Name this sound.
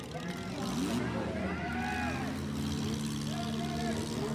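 car engine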